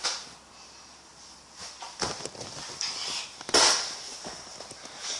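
A few sharp knocks and thumps, the loudest about three and a half seconds in, with rustling close to the microphone as someone moves around right next to it.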